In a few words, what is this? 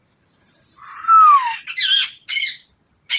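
parakeet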